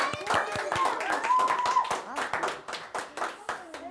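A small group of children and adults clapping their hands, with excited voices over it; the clapping thins out in the last second.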